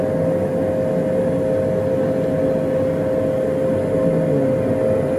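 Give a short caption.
Ambient sound inside the Airbus A220 cockpit: a steady hum with one held mid-pitched tone over an even, fan-like hiss, which has an unusual, spaceship-like quality.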